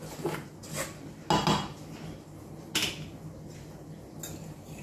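Kitchen utensils and mixing bowls clinking and knocking while pancake ingredients are stirred: a handful of separate sharp knocks, the loudest pair about one and a half seconds in.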